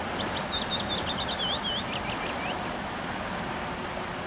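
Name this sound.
bird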